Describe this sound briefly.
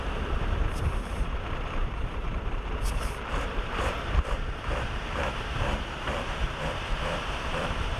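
Heavy diesel earthmoving machinery running with a steady engine rumble.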